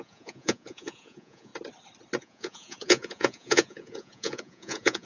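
Irregular series of sharp clicks and light knocks of plastic and sheet metal as a Dell OptiPlex 7010 USFF computer case is handled and its front bezel latched on.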